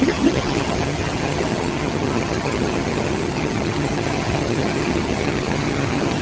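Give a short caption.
Shallow mountain river rushing over rocks, a steady wash of water.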